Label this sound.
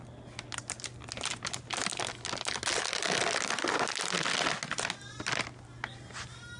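rustling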